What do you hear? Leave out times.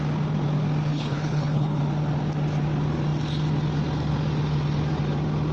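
Steady low hum over street traffic noise.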